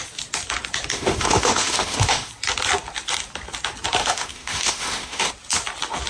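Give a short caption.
Clear plastic packaging crinkling and crackling as it is pulled off a framed board by hand, in irregular handfuls with a couple of sharper crackles.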